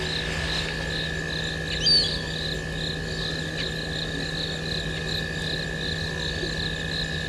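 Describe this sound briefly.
Night chorus of crickets and other insects: a fast pulsing trill high up over a steady high whine, with a low steady hum beneath.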